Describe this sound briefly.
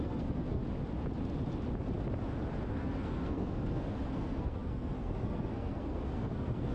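Steady tyre and wind noise of a car driving at highway speed, an even rushing sound with a low hum and no distinct events.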